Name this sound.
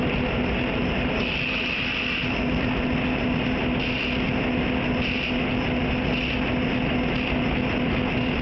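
power hammer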